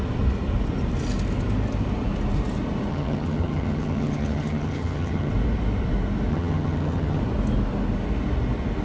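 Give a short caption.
Steady low rumble of a car driving along city streets, road and engine noise with a few faint clicks.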